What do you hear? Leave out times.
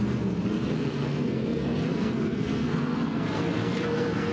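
A pack of winged sprint cars racing on a dirt oval, several engines revving at once, their pitch rising and falling as the cars work round the track. Loud throughout.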